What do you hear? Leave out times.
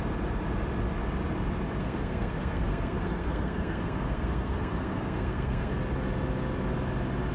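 Dennis Dart SLF bus's Euro 2 diesel engine and Allison AT545 automatic gearbox heard from inside the saloon, running hard on the move.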